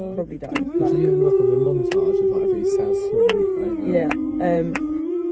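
Two voices, one low and one high, singing long drawn-out notes together, with a short break about half a second in.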